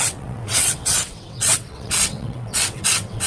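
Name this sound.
aerosol spray can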